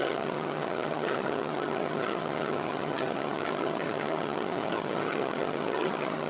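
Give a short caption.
Small scattered clicks and taps of a sheet metal screw and lock washer being handled and fitted by hand, over a steady background noise.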